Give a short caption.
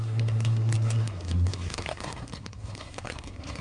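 Plastic bag of raised-bed and potting mix crinkling and crackling as it is carried.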